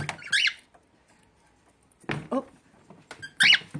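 Cockatiel giving two short, high chirps, one about half a second in and a louder one near the end.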